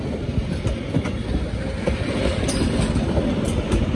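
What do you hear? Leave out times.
Streamlined stainless-steel passenger cars of the Nebraska Zephyr rolling past on the rails, a steady rumble with wheels clicking over the rail joints.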